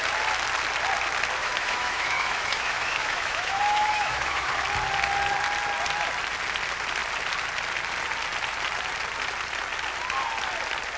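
Concert audience applauding steadily, with scattered cheers rising over the clapping.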